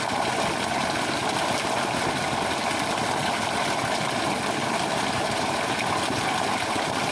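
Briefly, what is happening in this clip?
Water rushing steadily, as from the stream that feeds a water-powered hammer.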